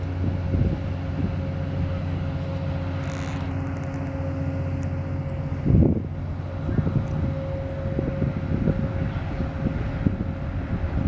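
Steady low drone of the Lake Express high-speed catamaran car ferry's diesel engines as the vessel moves past, with a held hum over it. Wind buffets the microphone at the start and again about six seconds in.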